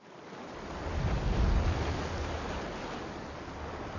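Ocean water ambience: a steady rushing wash over a deep low rumble, fading in at the very start and swelling about one and a half seconds in.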